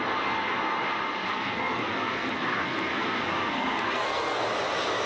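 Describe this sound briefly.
Lockheed L-1011 TriStar's Rolls-Royce RB211 jet engines running at high power as the airliner rolls for takeoff.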